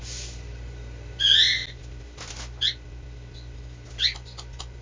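Pet canary chirping. There are a few short calls, the loudest and longest about one and a half seconds in, followed by two brief chirps around three and four seconds in, over a low steady hum.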